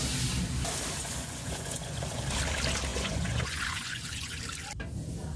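Tap water running into a steel bowl of white grains being rinsed by hand at a concrete sink, over a steady low hum; the water sound stops abruptly near the end.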